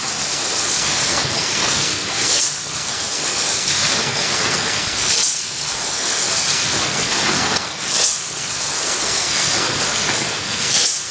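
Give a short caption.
Keenpro EM08S1 eight-cavity PET stretch blow molding machine running.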